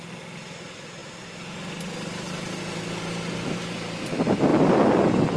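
Golf cart driving along a street, its motor running with a steady hum. About four seconds in, wind starts buffeting the microphone loudly.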